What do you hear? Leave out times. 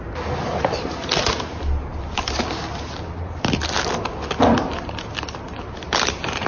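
Clear plastic bags and small cardboard boxes being handled and unwrapped by hand: irregular crinkling and rustling with scattered clicks and taps.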